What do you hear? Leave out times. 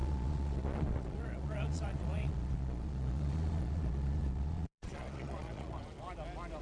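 Sportfishing boat running fast: a steady engine drone with the rush of its wake and wind buffeting the microphone.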